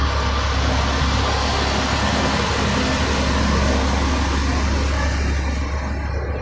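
HOWO heavy diesel tractor-trailer passing close by: a deep, steady engine rumble with tyre and road noise, loudest about four seconds in and easing off near the end.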